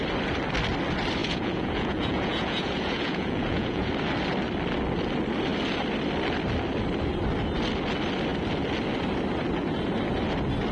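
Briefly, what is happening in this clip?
Steady rumble of a double-decker bus under way, with wind buffeting the microphone.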